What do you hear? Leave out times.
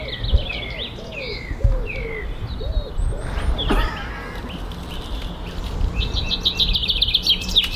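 Several songbirds singing and chirping, with repeated trills and short phrases, over a steady low rumble.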